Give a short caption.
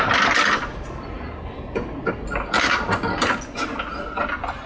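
Irregular clicks and rustles of small plastic parts and wires being handled as wires are pulled out through the carousel motor's rotor.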